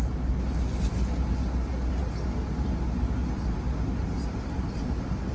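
Steady low rumble of an Airbus A380's cabin noise, engines and airflow heard from inside the cabin, with a few faint clicks.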